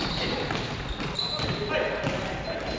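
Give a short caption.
Futsal balls being kicked and bouncing on a wooden gym floor, with repeated short thuds echoing in a large hall, over the chatter and calls of players.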